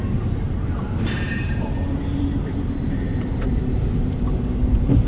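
Low, steady rumble of a Mercedes-Benz car's engine and tyres heard from inside the cabin as it rolls slowly along a lane. There is a brief higher-pitched sound about a second in, and a few sharp clicks near the end.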